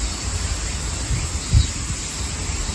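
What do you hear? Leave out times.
Outdoor ambience at a pond bank.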